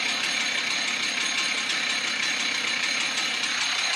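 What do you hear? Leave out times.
Husqvarna two-stroke chainsaw cutting into a log, its engine pitch dipping and recovering as it is pushed through the wood.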